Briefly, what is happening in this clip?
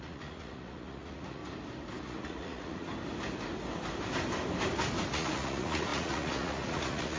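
R32 subway train running past on elevated track, its wheels clattering over the rail joints.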